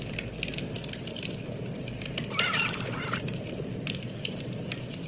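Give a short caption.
Campfire crackling and popping steadily.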